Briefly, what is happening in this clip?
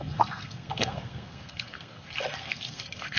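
Shallow creek water splashing in a few irregular bursts as someone wades through it.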